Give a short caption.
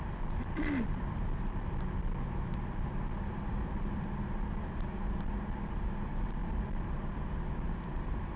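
Mercedes-Benz 190D 2.5's five-cylinder OM602 diesel engine and road noise heard from inside the cabin at a steady cruise through a tunnel.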